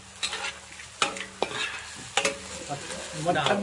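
Metal spatula stirring and scraping greens and egg around a wok, over a faint steady sizzle of frying, with a few sharp knocks on the wok.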